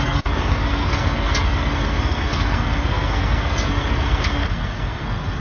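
Heavy wrecker's diesel engine idling steadily, with a few light clicks over the rumble.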